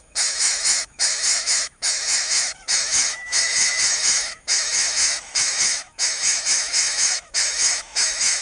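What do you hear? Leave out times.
Greater coucal nestling hissing.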